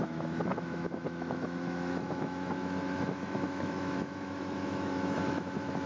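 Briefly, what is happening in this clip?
Ski-Doo snowmobile engine running steadily as it climbs a snowy slope, heard from the seat, its pitch wavering slightly as the throttle changes.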